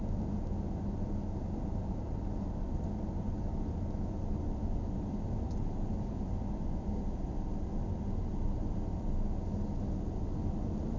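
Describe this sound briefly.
Steady road noise of a car driving on an asphalt road, tyre and engine sound heard from inside the cabin.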